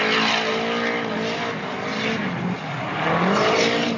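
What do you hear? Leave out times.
Drift cars sliding through a course, their engines revving up and down over screeching tires.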